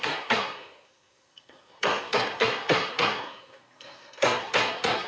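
Quick sharp blows on metal, like hammer taps, in three bursts of three to five strokes at about three a second, each stroke ringing briefly.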